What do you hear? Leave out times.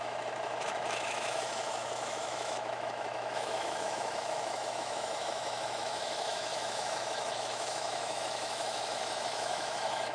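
Belt sander running steadily while the leather edge of an axe sheath is sanded flush and bevelled against the belt. A higher hiss comes and goes over the steady motor hum as the leather is worked.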